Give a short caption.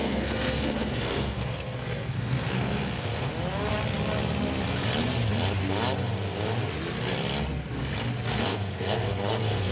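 Compact demolition derby car's engine revving up and down hard, heard from inside the cabin, with frequent knocks and bangs from the car's body.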